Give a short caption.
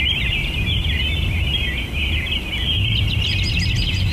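A dense chorus of many short, high chirps overlapping continuously, over a faint low rumble.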